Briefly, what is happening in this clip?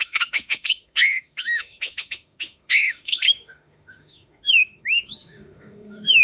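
Long-tailed shrike singing vigorously.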